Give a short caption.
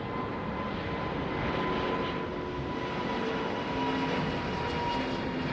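Airbus A350-941's Rolls-Royce Trent XWB turbofan engines climbing out after takeoff: a loud jet roar with a whining tone that slowly drops in pitch as the airliner passes and climbs away.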